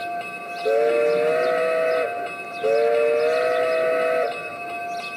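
Two long blasts of a two-note steam whistle from a G-scale model steam locomotive's sound unit, each lasting about a second and a half and bending up slightly in pitch as it starts. A steady high tone and faint ticking run underneath.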